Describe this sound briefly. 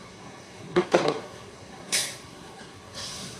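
Metal ice cream scoop scraping through frozen ice cream in a plastic tub and knocking against the tub and bowl.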